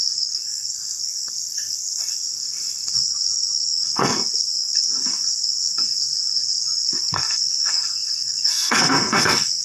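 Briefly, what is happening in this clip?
Steady high-pitched chorus of tropical insects, over scattered knocks and thuds from oil-palm harvesting with a long-pole sickle.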